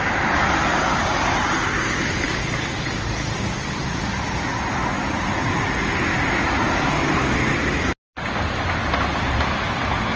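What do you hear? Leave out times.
City road traffic.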